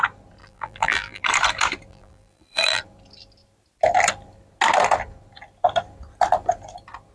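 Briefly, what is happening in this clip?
Hard plastic toy parts clicking and clattering as they are handled and fitted together.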